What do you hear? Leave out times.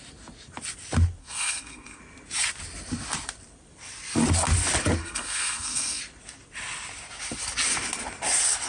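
Handling noise from a pocket Filofax with a woven nylon cover: irregular rustling, scraping and small clicks as it is turned over and opened in the hands, with two louder knocks.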